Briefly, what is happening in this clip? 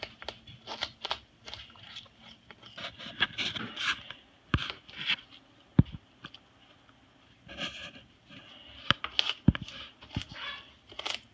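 Moluccan cockatoo crunching and tearing apart sugarcane with its beak: irregular sharp cracks and splintering snaps.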